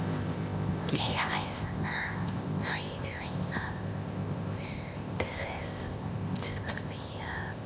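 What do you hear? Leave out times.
A woman whispering, soft unvoiced speech with a few small clicks, over a steady low background hum.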